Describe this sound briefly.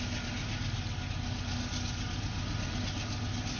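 Union Pacific GE AC4400CW diesel-electric locomotives running steadily, their low engine hum over the continuous noise of train wheels on the rails.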